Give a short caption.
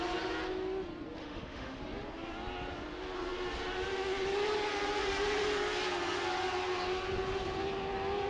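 Several motorcycle-engined dwarf race cars running at speed.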